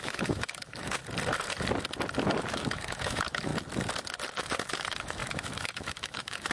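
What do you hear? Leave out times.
Wind buffeting the microphone as a bicycle rolls along a dirt path, over a constant crackle of the tyres on grit.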